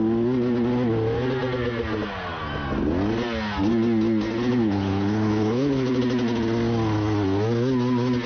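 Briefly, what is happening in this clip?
Dirt bike engine revving hard and unevenly under heavy load on a steep muddy hill climb, the revs rising and falling over and over as the throttle is worked. The engine briefly drops and picks up again several times.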